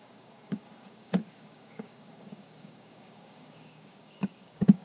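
A knife cutting through the wall of a plastic storage bin between drilled holes: scattered sharp clicks and cracks of the plastic giving way, the loudest a quick double crack near the end.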